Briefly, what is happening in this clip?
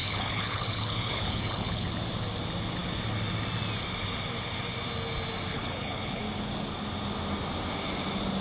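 Passenger cars of a Union Pacific train rolling slowly past on the rails, with a steady rumble and a steady high-pitched wheel squeal that slowly fades.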